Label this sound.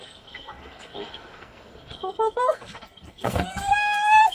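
fish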